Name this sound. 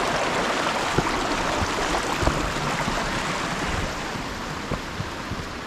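stream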